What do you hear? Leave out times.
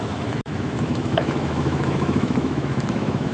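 Busy street ambience: traffic noise and the general hubbub of a market street, with wind on the microphone.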